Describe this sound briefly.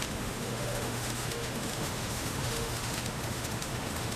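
Steady rain falling on a wet paved surface, drops splashing into a thin sheet of standing water.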